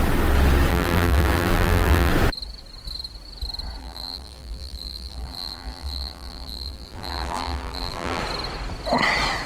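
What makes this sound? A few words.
cricket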